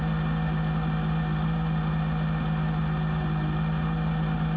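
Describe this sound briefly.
Rallycross car's engine idling at a perfectly steady, even pitch, heard through the onboard camera.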